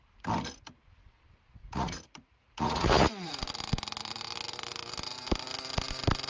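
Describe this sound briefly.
The motor of a Staufenbiel F1 RC racing catamaran starts with a few short bursts.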